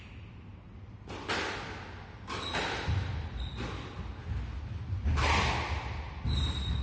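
Squash rally: the ball is struck by rackets and smacks off the court walls in sharp, echoing hits, about one a second from about one and a half seconds in. Short high squeaks of court shoes on the wooden floor come between the hits.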